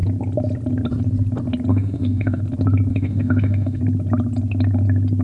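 Computer keyboard keystrokes and mouse clicks, several a second and irregular, over a steady low electrical hum.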